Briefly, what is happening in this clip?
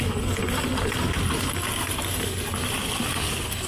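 A 6x6 RC crawler truck's electric motor and gearbox running at low speed, a low steady hum, while its tyres crunch over dry leaves and snap twigs.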